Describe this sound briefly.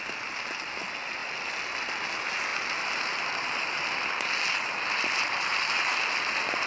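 Pot of mashed potatoes and green beans boiling down their water and sizzling.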